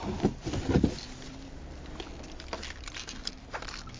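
Handling noise on a kayak: scattered clicks and knocks of gear and fish being handled, a few louder knocks about a second in, over a faint steady low hum.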